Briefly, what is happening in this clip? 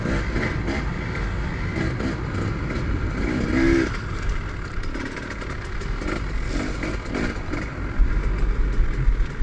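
Dirt bike engine revving up and down under changing throttle as the bike is ridden along a gravel trail, heard from on board the bike.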